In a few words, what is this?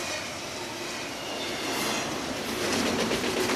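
freight train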